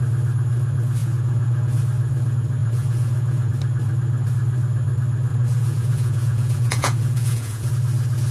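Steady low mechanical hum, unchanging throughout, with one sharp click about six and a half seconds in.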